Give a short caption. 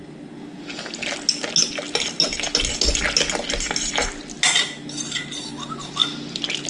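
Spoon stirring in a slow cooker's crock, scraping and clinking against its sides as thickening powder is mixed into the cooking liquid for gravy.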